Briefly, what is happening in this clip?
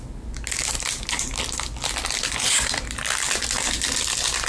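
Plastic wrapper of a Freddi Dark Dolcetto mini cake crinkling on and off as it is handled and opened.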